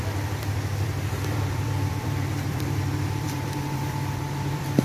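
A steady low machine hum with a few constant tones, and a single sharp click near the end.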